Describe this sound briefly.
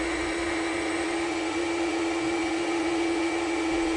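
Electric heat gun running steadily, a constant whirring hum over a rush of hot air, as it shrinks down a heat-shrink butt connector.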